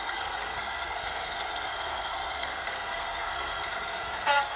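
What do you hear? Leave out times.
Class 58 diesel sound file on an ESU Loksound decoder, playing through the model locomotive's small speaker: the engine idles steadily.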